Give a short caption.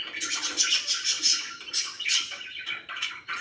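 Several pet budgerigars chattering and warbling without pause, a dense stream of quick chirps.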